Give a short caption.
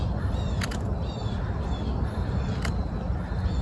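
D2 steel fixed-blade bushcraft knife carving a wooden stake.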